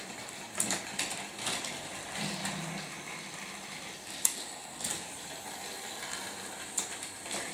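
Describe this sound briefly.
Battery-powered plastic toy trains and playset: a small motor whirring on and off, with scattered sharp plastic clacks as the pieces are moved.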